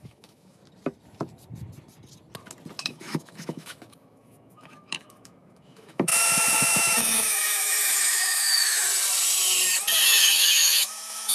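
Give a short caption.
Angle grinder grinding a flat steel strip in two long runs, its whine shifting in pitch as it cuts, with short bursts of fast, even clicking between the runs. Light scattered clicks and taps come first.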